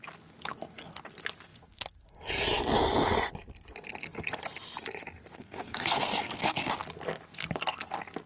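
A person slurping up a mouthful of black-bean-sauce instant noodles in one loud, roughly one-second slurp about two and a half seconds in, then chewing them with wet, sticky clicking mouth sounds.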